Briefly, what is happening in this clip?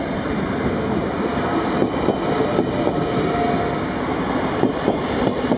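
NS VIRM double-deck electric multiple unit passing at close range, its wheels clicking sharply and irregularly over the track under a steady rumble, with a faint whine.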